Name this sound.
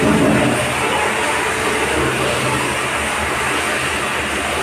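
background noise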